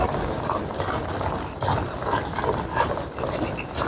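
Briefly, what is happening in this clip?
Loaded airport luggage trolley rattling as it is pushed over a tiled floor, a continuous run of irregular clicks and clatter.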